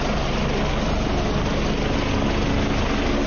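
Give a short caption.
A helicopter hovering close by: loud, steady rotor and turbine noise with a pulsing low end.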